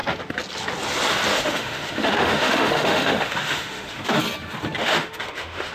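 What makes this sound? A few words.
soil pouring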